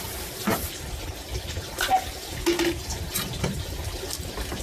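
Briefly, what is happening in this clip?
A few faint knocks and clicks from an empty plastic-tub wheelbarrow being handled and moved.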